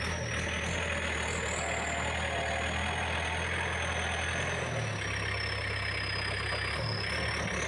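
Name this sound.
tractor engine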